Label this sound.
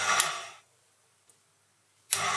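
metal lathe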